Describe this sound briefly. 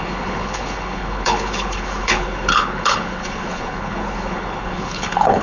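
Kitchen clatter while filling preserving jars: a glass jar set down on a wooden board and a ladle knocking against a pot and a funnel, a handful of short sharp clinks and knocks.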